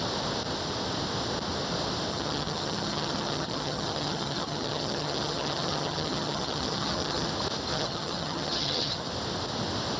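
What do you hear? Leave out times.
Steady static hiss from a shortwave-style SDR receiver in upper-sideband mode, tuned to the 70 cm amateur band while tracking a satellite, with no clear signal copied.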